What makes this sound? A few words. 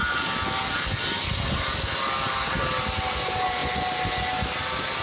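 tile cutter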